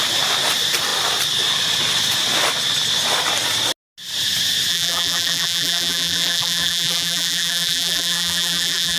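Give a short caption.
Steady, dense insect chorus, a high shrill buzzing that holds an even pitch.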